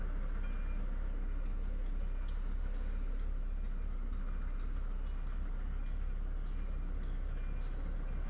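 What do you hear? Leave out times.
Steady outdoor background noise with a constant low rumble.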